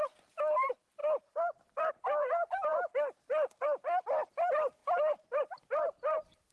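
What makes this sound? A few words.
beagle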